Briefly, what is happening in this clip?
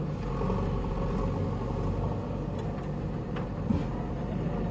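JCB 3DX backhoe loader's diesel engine running steadily under heavy load as the machine hauls itself out of deep mud with its backhoe arm.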